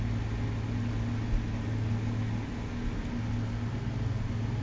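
Steady low mechanical hum over an even hiss, with a second, slightly higher hum tone joining about four seconds in.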